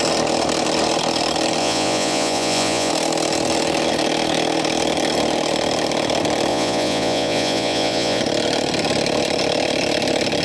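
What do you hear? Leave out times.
A small engine-driven machine or power tool running steadily at an even pitch and level, without a break.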